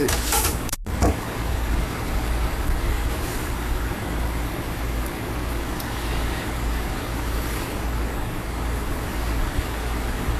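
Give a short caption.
A phone on speaker, ringing out.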